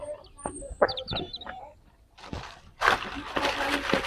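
A few light spoon clinks against bowls and brief bird chirps, then, about three seconds in, a loud crinkling of a plastic bag being handled that runs on to the end.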